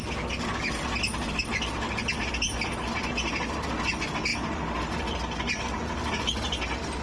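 Yanmar ViO55 mini excavator travelling on its tracks, heard from the operator's seat: the diesel engine runs steadily with faint knocks about once a second and a repeated high squeak. The squeak comes from the front idler assembly, which is worn out after about 4,100 hours.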